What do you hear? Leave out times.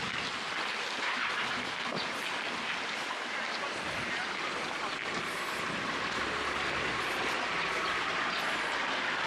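Steady outdoor background hiss at a moderate level.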